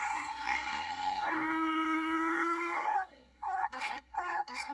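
A donkey braying close by. It starts rough and noisy, settles into one long steady note, and cuts off about three seconds in.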